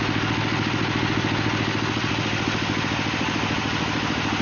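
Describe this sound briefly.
Log band sawmill cutting lengthwise through a teak log: the steady hiss of the band blade in the wood over the constant hum of the saw's drive.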